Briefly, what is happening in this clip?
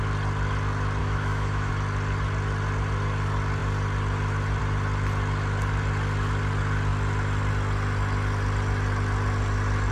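Steady low electric hum with a soft hiss over it.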